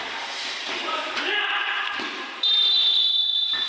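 Referee's whistle blown once: one loud, steady, high-pitched blast a little over a second long, starting suddenly about two and a half seconds in. Before it, voices and the general noise of a basketball game in a hall.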